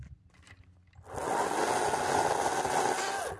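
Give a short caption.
Kobalt 40V cordless electric chainsaw cutting small branches: a few faint clicks.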